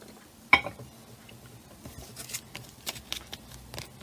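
Handling sounds of a trading card being slid into a clear plastic card sleeve: one sharp tap less than a second in, then faint crinkles and small clicks that grow busier near the end.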